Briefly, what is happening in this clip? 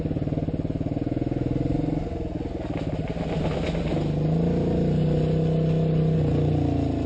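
Motorcycle engine running under a rider's throttle.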